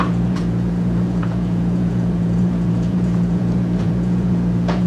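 Steady low electrical hum over room tone, with a faint short click near the end.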